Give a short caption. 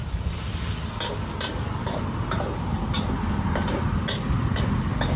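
Metal spatula clanking and scraping against a wok in irregular strikes as egg and rice are stir-fried, over the sizzle of hot oil.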